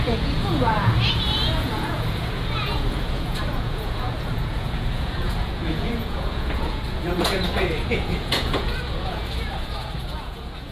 Sanmin Rd., Douliu City - Old market
Walking in the market, Sellers selling sound, Old market